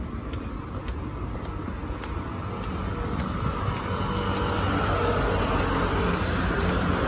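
Road traffic running on a city street, with a vehicle approaching and growing louder over the second half.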